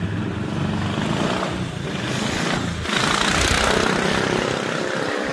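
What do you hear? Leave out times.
Royal Enfield cafe racer motorcycle riding past.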